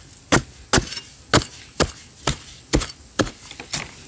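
A metal digging blade chopping into dry soil around wild yam tubers: nine sharp, evenly spaced strikes at about two a second.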